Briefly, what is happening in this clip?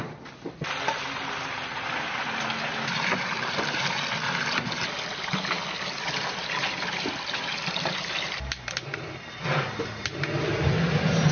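Large aluminium stockpots and lids clanking and scraping as they are handled and set on drum stoves.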